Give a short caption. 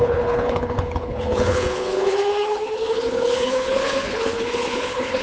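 Open-wheel formula race car engines running at high revs.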